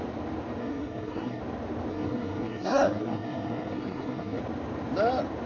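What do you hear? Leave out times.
Steady rumble and hiss of a moving passenger vehicle's cabin.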